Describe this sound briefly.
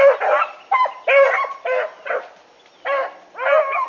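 A pack of rabbit dogs baying and barking in full cry, calls overlapping almost without a break: the hounds running a rabbit on its scent.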